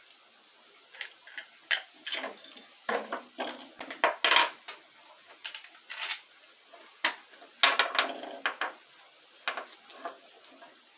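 Hand handling of a switched-off angle grinder's disc assembly: a string of separate metal clicks, clinks and scrapes as the flap disc, washers and nut are taken off and set down on a wooden bench. A longer scrape runs for about a second, about seven and a half seconds in.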